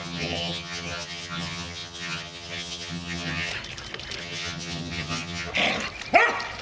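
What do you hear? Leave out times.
Two dogs playing rough together, with scuffling and short barks.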